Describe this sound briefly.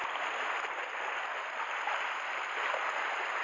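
Sea water washing against the rocky shore: a steady, even hiss of surf with no single wave breaking out.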